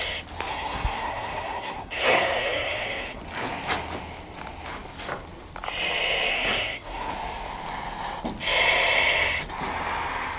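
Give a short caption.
Breathing through a firefighter's SCBA face mask.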